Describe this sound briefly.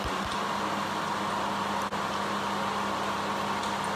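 Steady hum of a kitchen appliance or fan. A few soft thumps and two sharp clicks come through it as burger buns and patties are handled on a plate.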